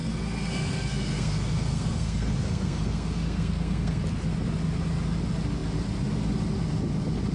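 Speedboat's engine running steadily under way, heard from on board as a low drone.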